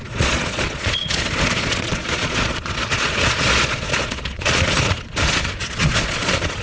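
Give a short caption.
Thin clear plastic bag crinkling and rustling as a sandwich is wrapped in it by hand.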